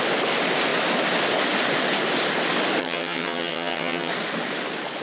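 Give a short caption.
Steady rushing wash of water and waves, slowly fading out.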